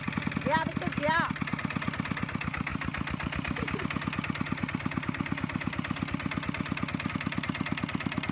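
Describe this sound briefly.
Kubota two-wheel walking tractor's single-cylinder diesel engine running with a steady, rapid putter as it drives its steel cage wheels through deep paddy mud.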